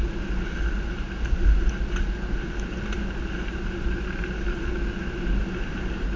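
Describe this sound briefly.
Wind buffeting the microphone over the rolling tyre noise of a bike moving fast on a dirt track, with a steady hum and a few sharp clicks as the bike jolts over bumps.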